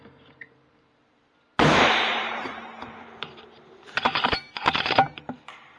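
An air rifle shot: one sharp, loud crack about one and a half seconds in that rings on briefly in the small hut. It is followed about two and two and a half seconds in by two short bursts of rattling clatter.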